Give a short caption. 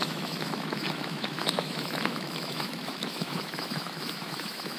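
Steady rain falling on open lake water: a dense, even patter of drops. A few louder knocks stand out.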